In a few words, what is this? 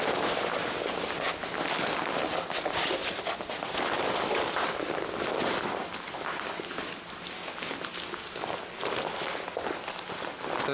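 drysuit fabric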